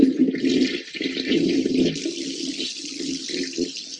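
Water running steadily.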